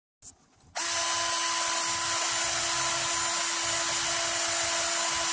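Cordless drill running at one steady speed, a constant whine with no change in pitch. It starts about half a second in and stops abruptly near the end.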